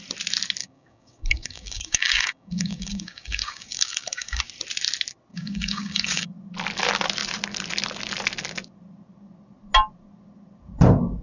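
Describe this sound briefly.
Makeup being crushed and scraped by hand with close-miked crunching.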